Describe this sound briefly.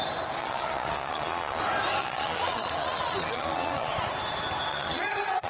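Volleyball hall din: volleyballs being struck and bouncing over a steady murmur of many voices, echoing in a large hall, with frequent sharp knocks and recurring brief high-pitched chirps.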